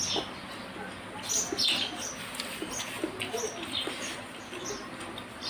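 Small birds chirping: short high chirps, several a second at times, over faint clicks of someone eating.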